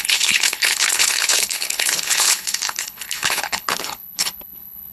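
Crinkling and tearing of a small packaging wrapper as a blind-packed mini toy figure is unwrapped by hand: dense irregular crackle that thins out and stops about four seconds in.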